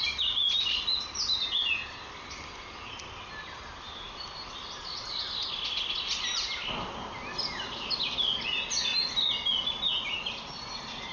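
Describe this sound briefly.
Wild birds chirping and calling in repeated clusters of short, high notes, over faint steady outdoor background noise.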